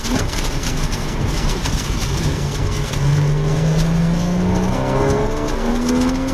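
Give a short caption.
Porsche Cayman GTS flat-six heard from inside the cabin under hard acceleration.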